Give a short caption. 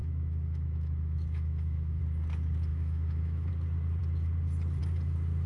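Komatsu motor grader's diesel engine running under load as it drives closer, growing steadily louder.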